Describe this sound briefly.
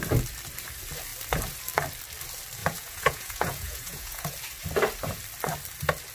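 Sliced onions and minced garlic sizzling in hot oil in a non-stick frying pan, with a wooden spatula scraping and knocking against the pan at irregular intervals as they are stirred.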